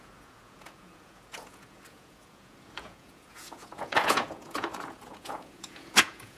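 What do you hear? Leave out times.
A 1937 Torpedo 15 portable typewriter being handled as paper is fed in: scattered mechanical clicks and rattles from its carriage and platen.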